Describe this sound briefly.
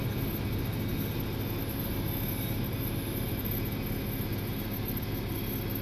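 John Deere 4055 tractor's six-cylinder diesel running steadily under load, together with the drone of the PTO-driven New Holland forage chopper picking up and chopping wheat straw, heard from inside the tractor cab.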